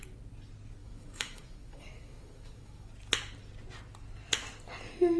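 Dissection scissors snipping into a perch: four sharp snips, about one every second or so.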